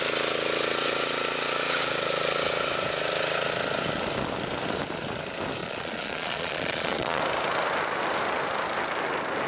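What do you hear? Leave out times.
Small Ground Hog walk-behind chain trencher at work: its small petrol engine runs steadily while the digging chain cuts a narrow trench through turf and soil.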